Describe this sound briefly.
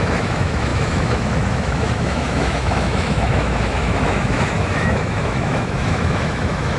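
Wind buffeting the microphone over a steady rushing hiss from the steaming mud pool of Mud Volcano, a Yellowstone mud pot, with no sharp events.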